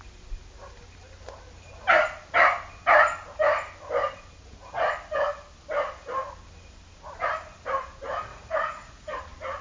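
Young beagle × petit basset griffon vendéen cross hound baying, a run of barks about two a second starting about two seconds in, a brief pause, then a second run: a scent hound giving tongue on a rabbit's trail.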